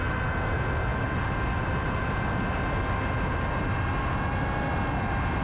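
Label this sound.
model aircraft motor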